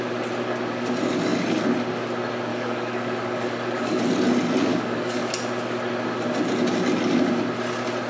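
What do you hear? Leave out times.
Stanley hacksaw cutting through the last core of a 304 stainless steel bar that is spinning in reverse on a Precision Matthews 1236-T lathe, over the lathe's steady hum.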